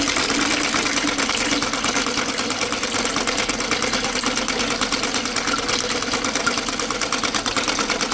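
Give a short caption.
Small electric motor inside a miniature model engine running steadily, driving a rubber belt to a tiny water pump, a fast, even whir with a fine rattle.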